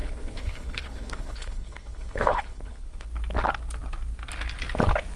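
A person sipping a drink close to the microphone: a few separate short sips and swallows.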